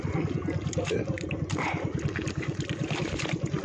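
A small engine runs steadily in the background with a rapid, even beat, while hands squelch and dig in thick wet mud.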